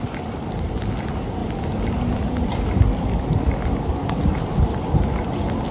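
A tram approaching slowly over wet rails: a low rolling rumble that grows slightly louder, with wind buffeting the microphone.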